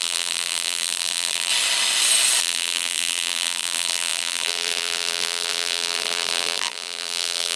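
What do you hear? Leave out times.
Angle grinder with a thin cut-off wheel cutting through perforated square steel tubing.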